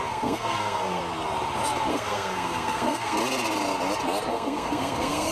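Enduro dirt bike engine under a rider's throttle: its pitch snaps up and falls away again several times, roughly once a second, then rises and falls more smoothly in the second half.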